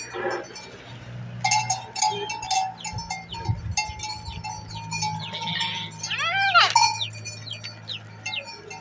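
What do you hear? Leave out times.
Mixed flock of sheep and goats bleating several times.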